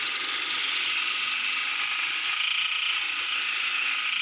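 Small electric motor and gearbox running with a steady high-pitched whine.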